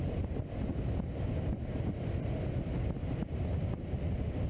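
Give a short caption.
2013 Mercedes SL 500's twin-turbocharged V8 engine and exhaust running loudly as the car drives along.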